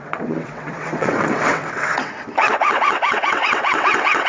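Airsoft rifle firing a continuous full-auto burst that starts a little past halfway in: evenly repeated shots, about five a second, each with a short whine from the gearbox cycling.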